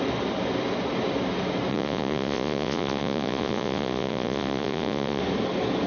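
Cabin noise of an Embraer 190 taxiing: its two General Electric CF34 turbofans running at low taxi thrust, with the steady rumble of the wheels rolling over the taxiway. A few faint ticks about two and a half seconds in.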